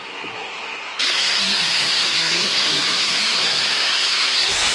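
Waterfall cascading into its pool: a steady rushing hiss of falling water that jumps louder and brighter about a second in.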